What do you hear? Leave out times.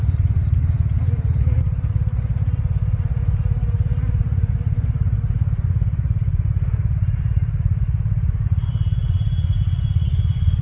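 Wind buffeting the microphone in an open field, a steady low rumble.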